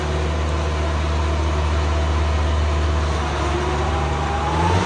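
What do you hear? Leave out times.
Kubota DC60 combine harvester's diesel engine running as it travels along a concrete lane.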